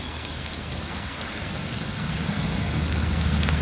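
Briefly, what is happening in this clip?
Alstom Coradia LINT 41 diesel multiple unit (DB class 623) approaching, its diesel engine hum and running noise growing steadily louder.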